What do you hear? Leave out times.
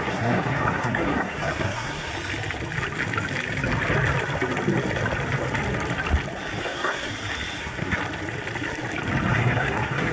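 Scuba diver breathing through a regulator underwater.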